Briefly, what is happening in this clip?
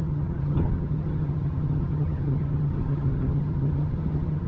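Steady in-cabin road noise of a BMW cruising on a motorway: an even low rumble of tyres, wind and engine, with no change in speed or revs.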